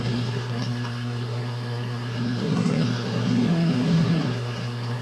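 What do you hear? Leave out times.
Sparse computer keyboard keystrokes and clicks over a steady low electrical hum.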